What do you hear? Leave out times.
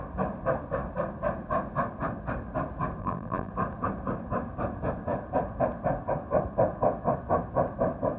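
Steam locomotive working away up the line.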